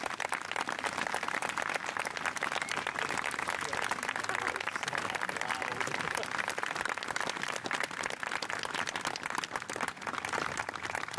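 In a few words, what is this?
applause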